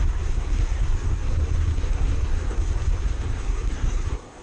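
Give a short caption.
Steady low rumble and hiss of a trail camera's own microphone recording.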